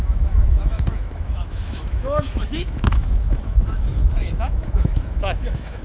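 Players' shouts across an outdoor football pitch and a few sharp thuds of the ball being kicked, over a constant rumble of wind on the microphone.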